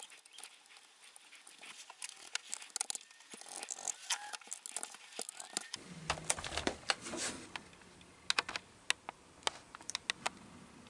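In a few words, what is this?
screwdriver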